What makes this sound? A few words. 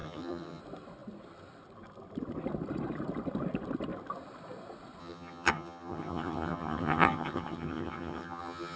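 scuba bubbles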